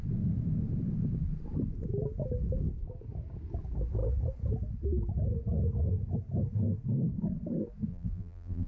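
Underwater rumble of water moving around the camera as a freediver swims down towards a kelp reef, with a run of quick bubbling gurgles from about one and a half seconds in until near the end.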